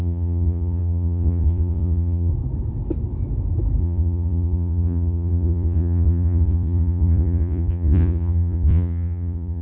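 Car driving slowly on a gravel road, heard from inside the cabin: a steady low rumble of engine and tyres on gravel. Two sharp knocks about a second apart near the end.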